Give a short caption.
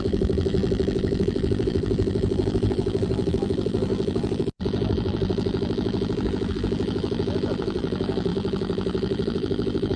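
Small engine of a water pump running steadily at a constant speed, pumping water out of the pond through its green hose.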